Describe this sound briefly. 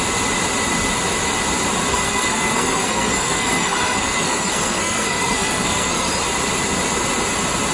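Light rail car running along the track, heard from inside its front cab: a steady rumble of wheels on rail with a faint steady whine.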